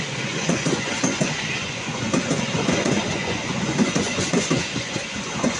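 Passenger train coaches passing close at speed: a steady loud rush of rolling noise with the steel wheels clattering rapidly on the rails.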